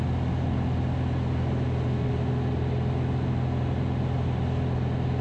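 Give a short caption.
Mooney single-engine airplane's piston engine and propeller running steadily in flight, a constant low drone heard inside the cockpit.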